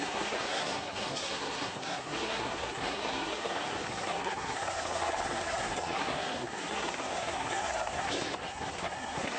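Sikorsky S-92 helicopter hovering low and settling toward the ground, its main rotor and twin turboshaft engines running with a steady whine and rumble. The whine fades about eight and a half seconds in.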